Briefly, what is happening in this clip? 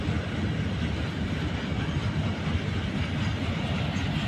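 Indian Railways WAG-5HB electric locomotive passing.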